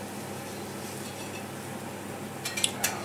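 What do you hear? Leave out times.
Metal spatula clinking and scraping against a stainless steel frying pan as a frying patty is turned.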